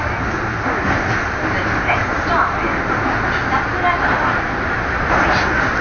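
Subway train running out of a station into the tunnel: a steady low rumble of wheels on rail and traction motors, heard from the front of the car.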